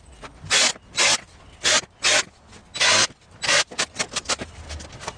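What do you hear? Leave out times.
Hand sanding a plywood tabletop.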